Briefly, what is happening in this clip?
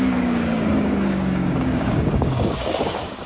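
Car engine revved high.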